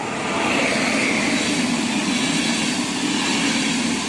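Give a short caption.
Passenger train of ÖBB coaches running through a station without stopping.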